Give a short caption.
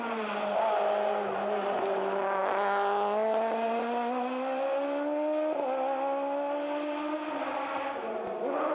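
Hillclimb race car engines revving hard one after another, climbing in pitch through the gears and dropping back at each shift and lift.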